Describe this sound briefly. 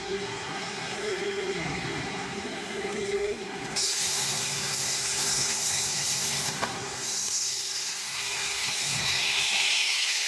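Hypertherm 105A plasma cutting machine running: a steady, loud, high-pitched hiss of the plasma arc and its air stream.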